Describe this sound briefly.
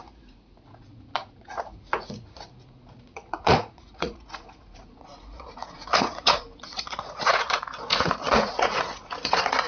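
Snap-off utility knife cutting the seal of a small cardboard box.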